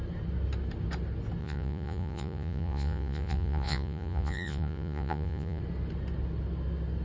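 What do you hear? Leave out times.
Scattered small clicks and scrapes.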